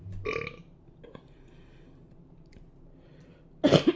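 A woman burping after eating: a short burp about half a second in and a louder one near the end.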